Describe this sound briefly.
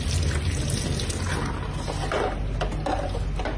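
Kitchen tap running into a stainless steel sink as food is rinsed under the stream.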